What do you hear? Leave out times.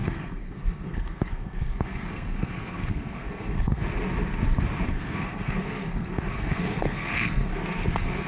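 Wind rushing over a GoPro's microphone while a horse is ridden across grass, with the rumble of hooves and tack underneath and a few sharp clicks.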